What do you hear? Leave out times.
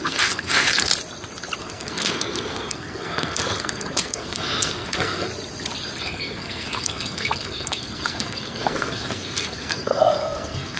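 Hands working through wet pond mud and shallow muddy water: squelching, sloshing and dripping.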